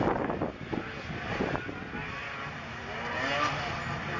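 Several snocross racing snowmobiles with two-stroke engines, revving hard, their pitch wavering up and down. The engines grow louder in the second half as the sleds come closer.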